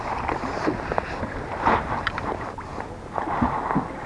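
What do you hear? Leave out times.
Small waves lapping against the side of a bass boat, with scattered knocks and clicks of fishing tackle and an aluminium landing-net pole being handled.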